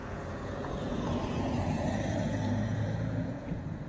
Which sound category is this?
Sound effects > Vehicles